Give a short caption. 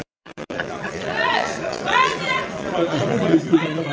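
People talking over one another in a large hall.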